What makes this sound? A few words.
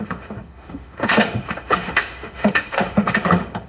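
metal box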